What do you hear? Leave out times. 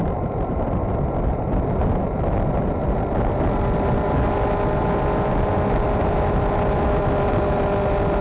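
Wind rushing over the microphone of a moving motorcycle, with the bike's engine droning underneath.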